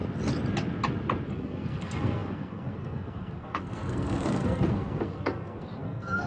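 Bicycle rolling along a paved path: a steady low rumble of tyres and wind, with scattered sharp clicks and rattles.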